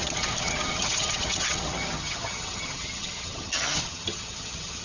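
Thin plastic toy bags crinkling and clicking as they are handled, with one louder, sharp burst of noise lasting about a quarter of a second near four seconds in.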